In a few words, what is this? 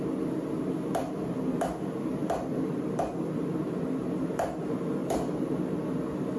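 hammer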